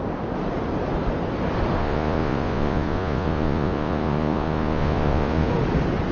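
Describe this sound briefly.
Sea surf breaking and washing in over shallow water at the shoreline.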